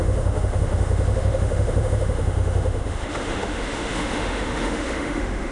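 Moto Guzzi V7 Special's air-cooled transverse V-twin idling with a low pulsing beat, then switched off about three seconds in, leaving a steady background hiss. A single sharp click near the end.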